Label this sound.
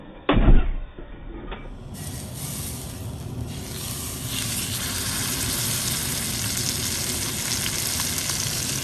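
frying steak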